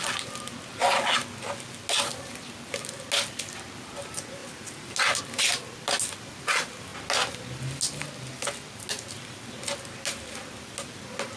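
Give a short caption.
Freshly mixed white glue-and-shaving-cream slime being stirred with a plastic stick and squished by hand.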